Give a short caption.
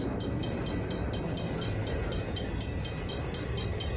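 Freight train cars rolling past close by, a steady rumble of wheels on rail.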